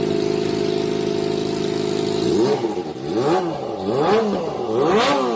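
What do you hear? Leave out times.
Kawasaki ZX-25R's inline four-cylinder engine through an aftermarket Valcon exhaust, idling steadily.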